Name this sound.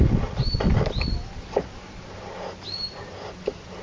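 knife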